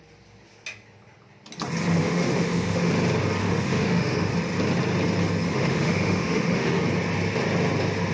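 Automatic ceiling-fan coil winding machine starting about one and a half seconds in, then running at a smooth, steady speed as it winds 36-gauge copper wire onto a fan stator. A faint click about half a second in.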